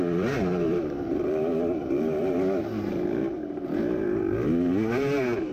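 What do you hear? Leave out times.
KTM EXC two-stroke dirt bike engine revving up and down as it is ridden, its pitch rising and falling over and over.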